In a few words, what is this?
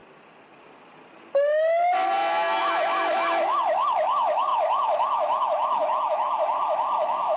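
fire engine siren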